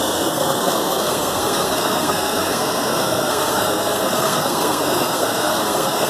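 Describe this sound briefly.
Steady rush of water from a waterfall and a stream running over rocks.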